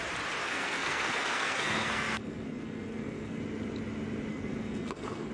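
Crowd applauding on a tennis court, stopping abruptly about two seconds in. After that comes a quieter stretch over a low steady hum, with a single sharp strike of racket on ball near the end.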